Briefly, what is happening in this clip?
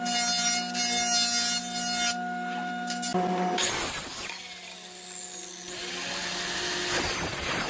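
Electric jointer running with a steady motor hum while a board is fed over its cutter head.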